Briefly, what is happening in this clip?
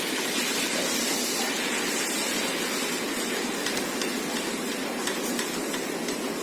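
Pineapple juice sizzling and bubbling in a hot frying pan of caramelized brown sugar, stirred with a wooden spatula that gives a few faint scrapes. The sizzle slowly eases off.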